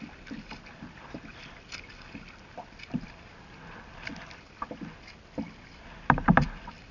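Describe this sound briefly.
Choppy lake water lapping and splashing around a kayak.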